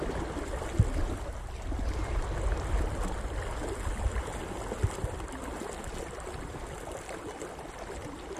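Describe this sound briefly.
Steady rush and gurgle of a spate river running high after heavy rain, flowing around a wading angler, with low rumbling that comes and goes.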